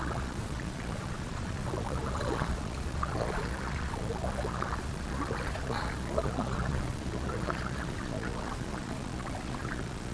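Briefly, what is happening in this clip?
Small water sounds lapping and dripping against a kayak's hull, irregular little splashes over a steady low rumble.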